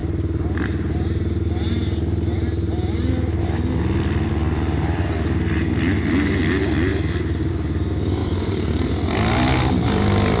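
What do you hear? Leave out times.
Dirt bike engine revving up and down again and again.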